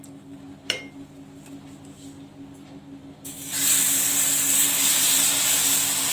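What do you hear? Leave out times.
Hot oiled iron tawa sizzling.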